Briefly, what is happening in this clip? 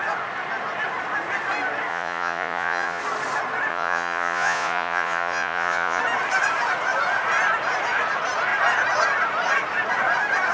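A large flock of geese honking continuously, many birds calling over one another in a dense chorus.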